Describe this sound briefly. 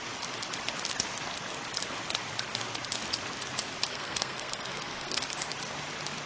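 Steady rain: an even hiss dotted with many small, sharp drop clicks.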